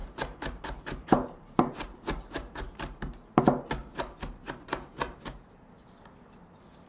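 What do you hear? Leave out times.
Chef's knife chopping onion on a plastic cutting board.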